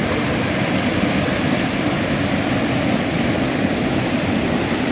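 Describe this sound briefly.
Mountain stream water rushing steadily.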